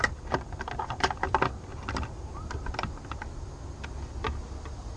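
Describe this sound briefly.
Groove-joint pliers clicking and rattling against a boat ignition switch nut and its plastic housing as they are fitted and gripped.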